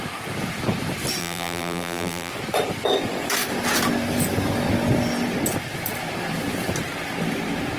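Metal-on-metal clinks and knocks from hand tools and a chuck key on a lathe, a short cluster of sharp strikes about two and a half to three and a half seconds in, over a steady workshop background noise.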